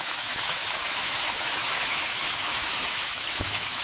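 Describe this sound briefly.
Mustard seeds, dried red chillies and curry leaves sizzling in hot oil in a frying pan, a steady hiss: the tempering (tadka) stage of cooking.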